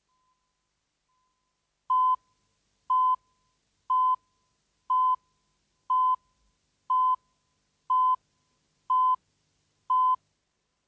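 Video countdown leader beeps: nine short, identical high beeps, one each second, keeping time with the numbered countdown.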